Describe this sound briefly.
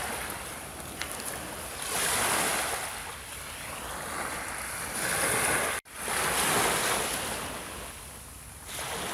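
Small waves breaking and washing up onto a pebble beach.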